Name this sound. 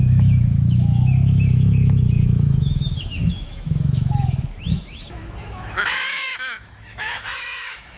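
animals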